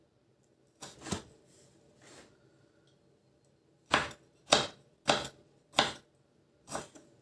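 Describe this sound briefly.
Kitchen knife chopping tomato on a wooden cutting board: about a dozen sharp knife strikes on the board in uneven clusters with pauses between.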